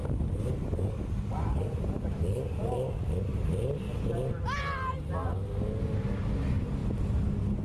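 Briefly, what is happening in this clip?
A car engine idling steadily, with voices talking in the background.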